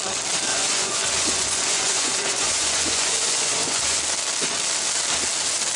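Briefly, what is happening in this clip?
Heavy rain driven hard against a car's windshield and body while driving, a steady loud hiss, with tyre spray and road rumble beneath, heard from inside the car.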